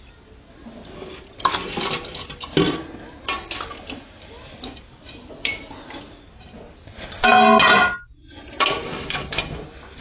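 Stainless steel pots and lids clinking and knocking as they are handled, with one louder ringing clang about seven and a half seconds in.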